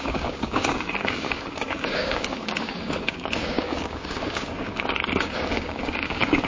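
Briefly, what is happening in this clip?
Mountain bike being ridden uphill over rough trail, heard close from a chest-mounted camera: a constant rattle of frequent clicks and knocks from tyres, chain and frame over a low rumble of wind and movement on the microphone.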